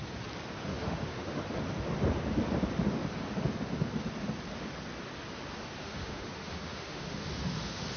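Rain falling steadily with a long, low rumble of thunder, fading in at the start. The rumble is heaviest from about a half to four and a half seconds in, then eases off and leaves the rain.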